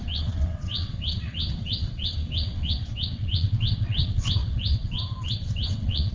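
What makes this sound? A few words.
bird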